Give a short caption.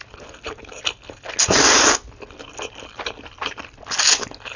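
A person eating instant stir-fried noodles close to the microphone.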